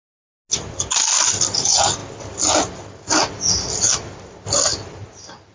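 Close-miked crunchy chewing of krupuk crackers, a run of crunches about two a second starting about half a second in.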